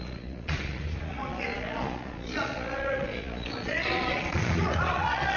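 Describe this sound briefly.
Volleyball rally in a gymnasium.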